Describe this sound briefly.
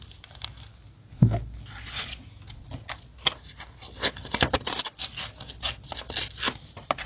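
Paper, stickers and tape being handled close up while decorating a journal: tearing, peeling, rustling and small taps in irregular short bursts, with a few louder knocks.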